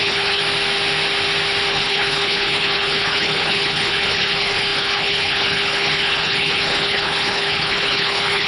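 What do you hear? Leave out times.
Airbus A320 cockpit ambience while holding for departure: a steady hiss with a constant electrical hum, unchanging throughout.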